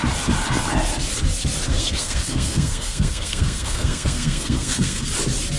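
Wet-sanding by hand: 220-grit sandpaper on a small hand block scrubbing back and forth over primer on a car's fiberglass roof in quick, steady strokes. The primer is being blocked out, cutting through a guide coat to show the low spots.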